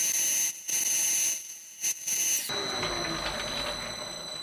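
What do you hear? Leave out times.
Metal lathe running while a carbide-insert tool turns a spinning metal part: steady machining noise with a high whine.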